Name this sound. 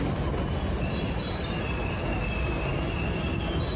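subway train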